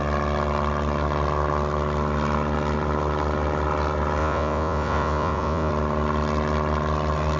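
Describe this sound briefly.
Kasatka 505 light helicopter's engine and main rotor running steadily as it lifts off and hovers low. The pitch holds constant throughout.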